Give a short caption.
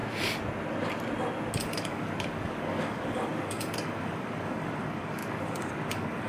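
Small open-end wrench clinking against steel bolts and a steel linear slide as M4 bolts are tightened into an MDF plate: a few scattered metallic clinks.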